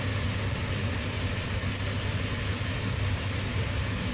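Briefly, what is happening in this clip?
Duck meat and celery sizzling in a hot wok.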